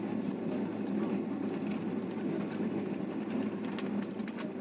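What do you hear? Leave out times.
Jet airliner cabin noise while taxiing: the engines' steady hum and drone heard from a window seat over the wing, with scattered faint clicks and rattles.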